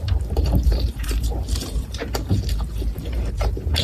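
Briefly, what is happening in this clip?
Close-up eating sounds of a person eating rice and curry by hand. Chewing and wet mouth noises come with irregular sharp clicks and smacks.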